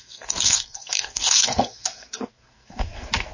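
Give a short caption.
Pencil sharpeners being handled and used: irregular sharp clicks and crunches.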